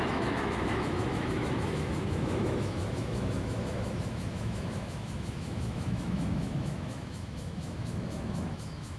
Zhonghua Rd., Hualien City - under the trees
under the trees, Traffic Sound, Cicadas sound, Fighter flying through, Train traveling through
Zoom H2n MS+XY
Hualien County, Taiwan, 29 August 2014